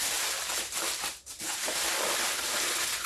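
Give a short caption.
Aluminium foil crinkling and rustling in irregular bursts as hands fold and press it closed into a parcel.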